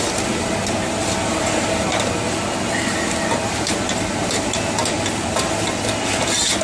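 A metal ladle stirring and scooping milk tea in an aluminium pot, giving scattered clinks and scrapes against the pot over a steady rumbling din. The clinks come thicker near the end.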